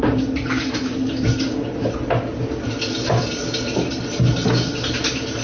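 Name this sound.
water tap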